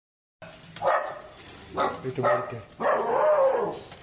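Young street dog barking: three short barks, then a longer call about two and a half seconds in that rises and falls in pitch.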